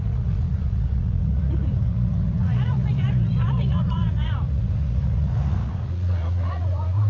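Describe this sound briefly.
An engine running steadily with a low drone.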